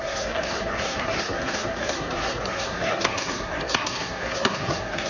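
Power forging hammer running and striking glowing steel on a die block in rapid, even blows, about four a second, over a steady machine hum. A few sharper metallic clanks stand out a little past the middle.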